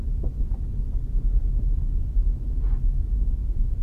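Low, steady rumble of a car driving on a packed-snow street, heard from a dashcam inside the cabin, with a couple of faint light clicks about half a second in.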